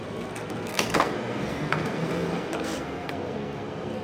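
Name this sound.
plastic packaging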